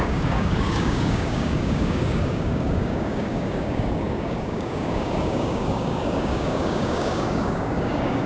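Sea waves breaking on a sandy beach, with wind buffeting the microphone: a steady noise that holds throughout.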